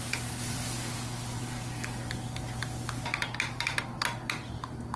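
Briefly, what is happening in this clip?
Metal spoon stirring chocolate chips into hot cream in a glass bowl, clinking and scraping against the glass.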